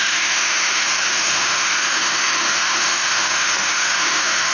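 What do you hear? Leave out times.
Angle grinder with a hoof-trimming disc shaving down a cow's hoof horn, a steady hiss that runs on without a break.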